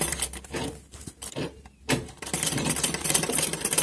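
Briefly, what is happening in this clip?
Straight-stitch sewing machine running fast for free-motion embroidery.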